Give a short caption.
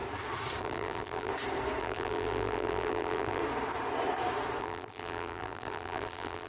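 Masking tape being peeled and pulled off a wooden screwdriver handle.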